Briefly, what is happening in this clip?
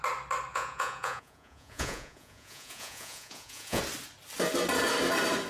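Tap water running and splashing into a stainless-steel bowl as baby potatoes are washed in a kitchen sink, with the bowl and potatoes clattering.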